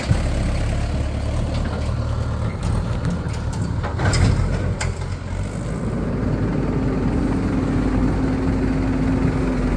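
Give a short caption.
Diesel engines of a Mahindra tractor and a JCB 3DX backhoe loader running.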